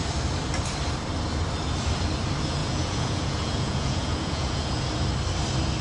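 Steady low rumbling background noise, with a couple of faint clicks near the start from a metal spoon scraping the frying pan.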